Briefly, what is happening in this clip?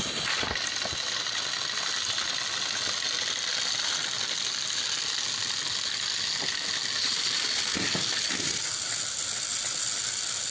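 Small electric motors of battery-powered toy trains whirring steadily as two toy engines push against each other on plastic track.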